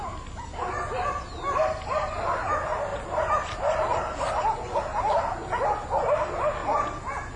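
Several dogs barking and yelping, many short overlapping calls without a break.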